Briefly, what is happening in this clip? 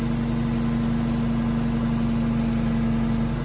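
Backhoe loader's diesel engine running steadily while the backhoe boom is worked.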